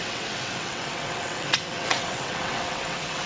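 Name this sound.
crane hook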